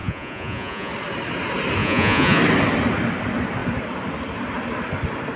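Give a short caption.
Street traffic: a car passes close by.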